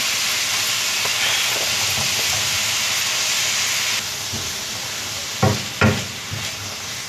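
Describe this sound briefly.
Diced onions and red and yellow bell peppers sizzling in hot oil in a frying pan.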